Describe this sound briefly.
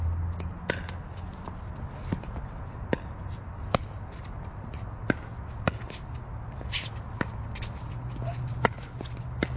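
Pickleball rally: paddles striking the hollow plastic ball.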